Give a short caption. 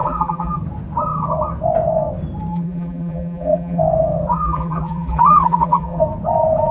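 Zebra dove (perkutut) cooing.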